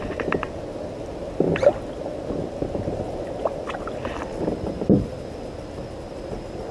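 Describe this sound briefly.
Irregular knocks and bumps against a kayak's hull over a low wash of water sloshing and gurgling.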